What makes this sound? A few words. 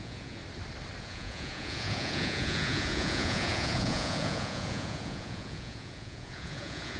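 ocean waves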